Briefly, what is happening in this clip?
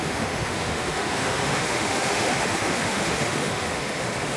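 Ocean surf at the shoreline: small waves breaking and foam washing up over sand, a steady hiss without distinct crashes.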